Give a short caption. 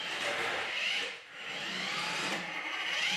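Toy remote-control car's small electric motor and gears whining as it drives over a wooden floor.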